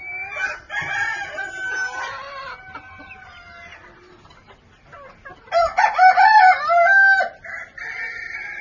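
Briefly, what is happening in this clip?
Roosters crowing several times, with chickens clucking between the crows.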